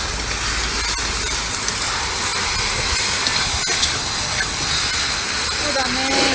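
Steady sizzling hiss of fried noodles and vegetables stir-frying in a wok over a gas wok burner, just after the sauce went in, with a few faint taps of the wooden spatula.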